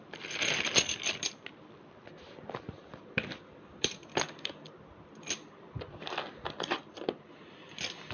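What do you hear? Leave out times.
Small plastic Spellex Junior letter tiles clicking and clattering against one another and the cardboard game box as they are scooped up by hand and dropped into a plastic bag. The clicks come in scattered bursts.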